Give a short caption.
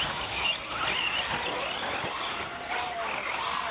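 Electric 1/8-scale RC off-road buggies racing, their motors whining high and rising and falling in pitch constantly as the throttle opens and closes.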